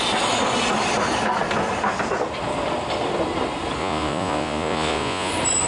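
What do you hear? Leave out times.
Steam tank locomotive running slowly over the rails, with a dense rattle of clicks from the wheels and running gear.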